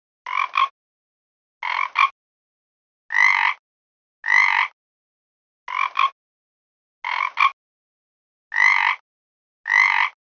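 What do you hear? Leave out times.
A frog croaking over and over.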